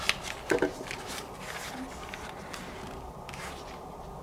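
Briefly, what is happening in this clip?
Close-up handling noise.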